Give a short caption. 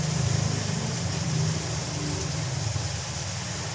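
Chicken and vegetables frying in a wok while being stirred with a slotted spatula, over a steady low hum from the stove or a kitchen fan.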